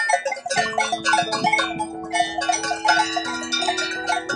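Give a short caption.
Swiss cowbells on a herd of cattle, many bells of different pitches clanking and ringing irregularly and overlapping, along with some duller low clunks.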